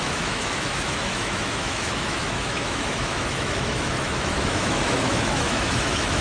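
Torrential rain and strong storm wind, a steady dense hiss, swelling slightly about halfway through.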